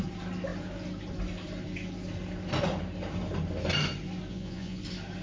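Dishes and utensils being handled, with two short clinks, the louder about three and a half seconds in, over a steady low hum.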